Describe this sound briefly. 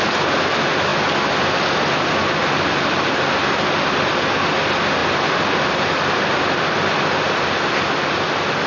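Diesel engines of Caterpillar crawler excavators running steadily under load as they dig and swing.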